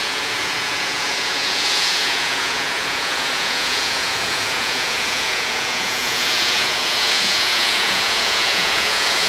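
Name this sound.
steam locomotive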